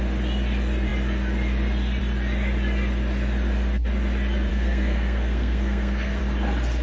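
Steady low droning hum with a hiss over it; a tone within it drops out about six and a half seconds in.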